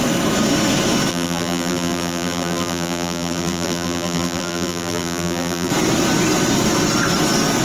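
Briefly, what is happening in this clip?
Steady fan-like hum of a standing ICE high-speed train at an underground platform, with its air-conditioning and cooling fans running, carrying a faint held tone above the noise.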